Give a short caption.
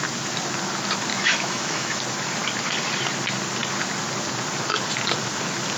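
Raccoons crunching and chewing dry pet kibble: faint scattered crunches and clicks.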